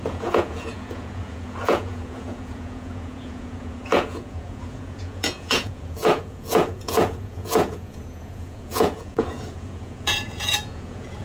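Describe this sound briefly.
Kitchen food preparation: sharp clicks and knocks of utensils against dishes and pans.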